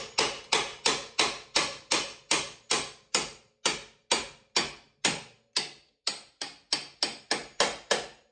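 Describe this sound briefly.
Claw hammer striking a steel punch to drive the jackshaft out of a snow-bike track kit.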